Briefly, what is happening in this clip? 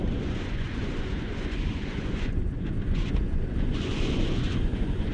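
Airflow buffeting the microphone of a pole-held camera in paraglider flight: a loud, steady rumbling wind noise.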